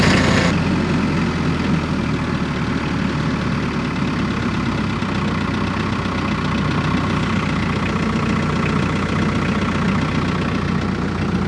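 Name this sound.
tractor engine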